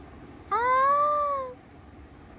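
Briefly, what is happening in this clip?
A woman's playful, high-pitched vocalising.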